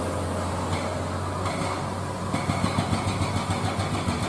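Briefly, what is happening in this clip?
Heavy traffic climbing a steep grade: diesel engines of a coach and trucks labouring uphill, with motorcycles among them.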